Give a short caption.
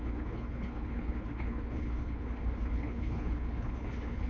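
JR 205-series electric commuter train running, heard from inside the car: a steady low rumble of wheels on rail and traction gear.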